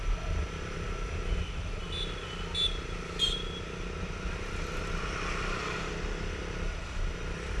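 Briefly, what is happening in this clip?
Motorcycle running at road speed, with wind rushing over the camera's microphone and street traffic around.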